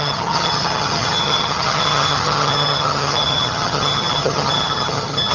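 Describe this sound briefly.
A truck's reversing alarm beeping in a steady rhythm over its diesel engine working as the truck backs up loaded with a tracked excavator.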